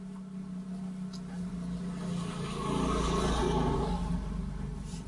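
A motor vehicle passing by: its engine noise builds up, peaks about the middle, and fades away.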